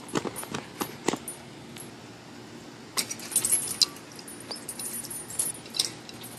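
Metal swing chains clinking and rattling in scattered, irregular clicks as a playground swing is handled and swung.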